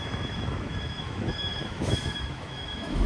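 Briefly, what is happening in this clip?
Train running near the railway.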